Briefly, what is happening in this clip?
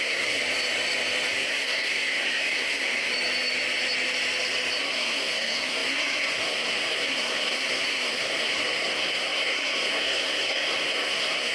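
Stainless-steel high-speed powder grinder running flat out as it pulverises a load of dry spice. It makes a steady, loud high-pitched whine over a rushing noise that doesn't change.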